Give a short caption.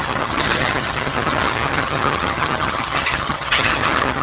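Passenger train running, heard from on board a coach: a steady, dense rumble of wheels on the rails with irregular clanks and rattles.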